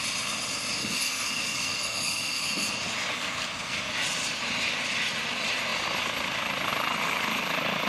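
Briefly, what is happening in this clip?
Eurocopter EC135 helicopter on the ground with its turbines and rotor running before takeoff: a steady high turbine whine over the rotor noise.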